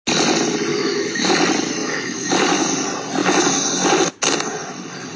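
Car engine and exhaust running as the car reverses slowly up a driveway, heard through a security camera's microphone: a loud, rough, muffled sound that swells about once a second, with a brief dropout about three and a half seconds in.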